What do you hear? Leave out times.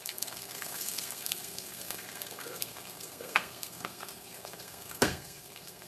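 Eggs frying in a hot nonstick pan in a little leftover bacon fat.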